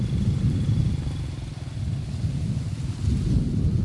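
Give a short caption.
Wind buffeting the microphone: a loud, uneven low rumble that swells and dips in gusts.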